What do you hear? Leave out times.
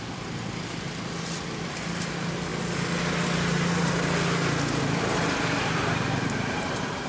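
A motor vehicle passing by.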